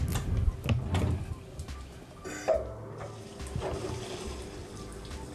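Water running into the drum of a Samsung top-loading washing machine as it fills for a wash, flowing strongly now that the water inlet has been cleaned. A few knocks in the first two seconds and one sharp click about halfway through.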